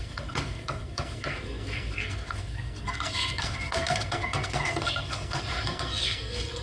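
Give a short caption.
Caged white-breasted waterhen giving soft clucking calls, with frequent sharp knocks and taps.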